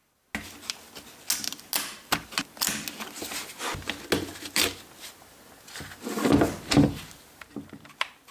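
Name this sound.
power tool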